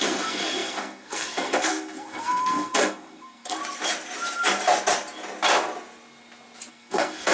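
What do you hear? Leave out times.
Household objects being handled and rummaged on top of a chest freezer: rustling and clattering with a few short squeaks.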